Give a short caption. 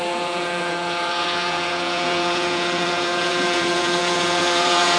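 RC airboat's NTM PropDrive 50-60 brushless outrunner motor spinning an APC 7x8 air propeller, a steady high whine.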